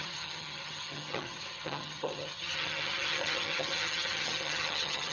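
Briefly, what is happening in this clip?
Sliced bell peppers and mushrooms sizzling in a wok as they are stirred with a wooden spatula.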